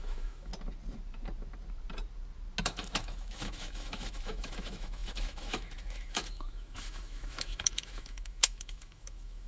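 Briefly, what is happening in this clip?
Hand socket ratchet clicking in quick runs as a roll-cage mounting bolt is turned, with scattered metallic clinks of the socket and tools.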